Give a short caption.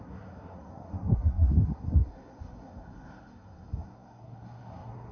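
Outdoor ambience on an exposed cliff ledge.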